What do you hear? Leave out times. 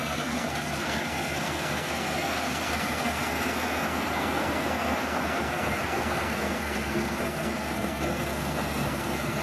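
BanglaMark Marksan BM-608 head-feeding combine harvester running while it cuts rice: a loud, steady drone of engine and machinery with a fast, even pulse underneath.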